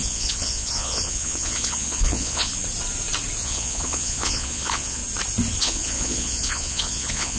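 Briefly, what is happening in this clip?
Close-up eating sounds: scattered sharp wet clicks and smacks of chewing and of hand-mixing rice and fish curry.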